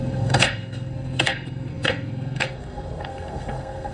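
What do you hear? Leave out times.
Cooking on a hob: a series of sharp metal knocks and clinks of utensils against a pot of spaghetti in water.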